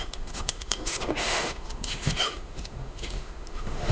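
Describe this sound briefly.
Close-miked wet mouth and handling sounds of eating braised beef bone marrow from the bone: many short sticky clicks and smacks.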